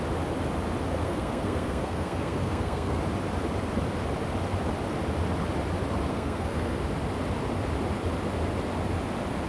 玉門關, 埔里鎮成功里 - small waterfall
The sound of the river, small waterfall
Zoom H2n MS+XY +Spatial audio